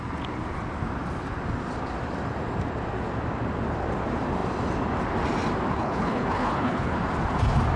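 Steady, even roar of outdoor road traffic, slowly growing a little louder, with a short low thump near the end.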